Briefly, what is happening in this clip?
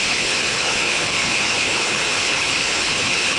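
Mountain stream running over rocks: a steady rush of water.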